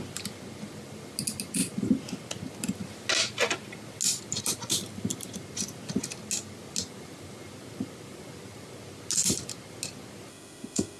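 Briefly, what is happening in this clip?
Small metal clicks, taps and knocks of a Sunwayfoto DDC-50LR lever-release clamp being handled and screwed onto a tripod ball head. They come at irregular times.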